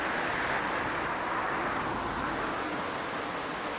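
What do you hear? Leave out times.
River water rushing over rocky rapids.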